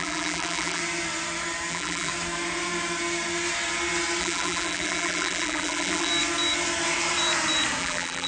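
DJI Mini 2 drone's propellers whining steadily as it hovers just above the ground close by. Near the end the pitch falls as the motors spin down, as they do when it lands. Quick double beeps sound several times near the end.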